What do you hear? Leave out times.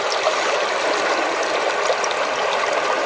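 Shallow, stony mountain river rippling steadily over rocks and gravel, heard up close.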